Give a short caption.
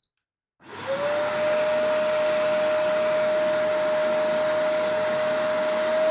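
Resanta PS-1500/20 construction vacuum cleaner's motor starting up on its own in automatic mode, triggered by the load on its tool socket.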